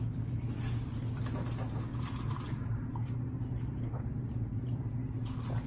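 Steady low room hum with faint small clicks and mouth sounds as a man drinks from a plastic cup.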